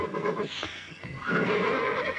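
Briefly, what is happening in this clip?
A horse whinnying several times in a row.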